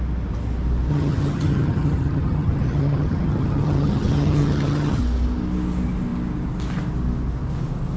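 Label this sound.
traffic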